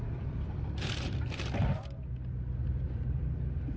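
Groceries being set down in a car's cargo area: a crackling, clattering burst of boxes and bags going in about a second in, over a steady low hum.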